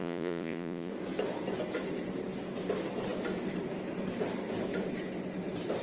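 Wet wipes folding and packing machine running: a steady mechanical clatter full of quick light clicks, over a faint steady hum.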